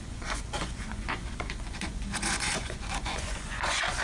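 Pages of a picture book being turned by hand on a tabletop: faint paper rustles and light taps, with a louder swish of a page turning near the end.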